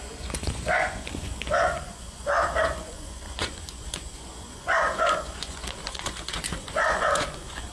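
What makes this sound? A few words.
dog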